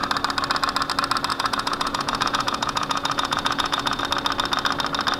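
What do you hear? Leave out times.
Tin pop-pop boat running steadily with a rapid pop-pop-pop. The candle under its small boiler turns the water to steam, which puffs out the pipes and drives the boat along.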